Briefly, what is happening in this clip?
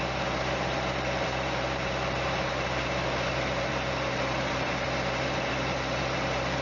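Bobcat 825 skid steer's engine running steadily.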